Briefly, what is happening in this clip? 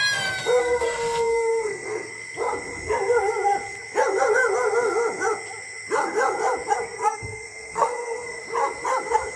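Dog howling and barking in a run of calls, the first a falling howl.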